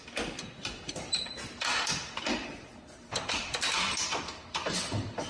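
A string of irregular sharp clicks and knocks from hands working around a motorcycle, with the engine not yet turning over. The loudest knocks come about half a second in and about two seconds in.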